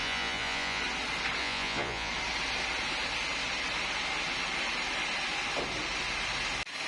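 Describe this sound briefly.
Sawmill band saw running steadily while it cuts lengthwise through a mahogany log fed on a rail carriage, a continuous loud sawing noise.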